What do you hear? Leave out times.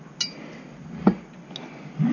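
Metal hardware and hand tools clinking and scraping as a harness bar is fitted and its bolts are lined up, with scattered sharp clicks.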